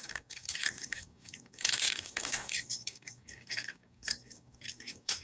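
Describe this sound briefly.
Kitchen handling sounds while an egg is cracked into a plastic blender cup: scattered sharp taps and clicks.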